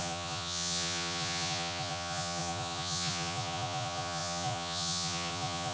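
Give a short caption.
Brush cutter (grass trimmer) engine running steadily at high speed while cutting grass.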